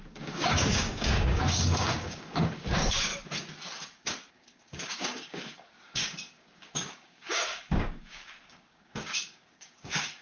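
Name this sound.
handling noise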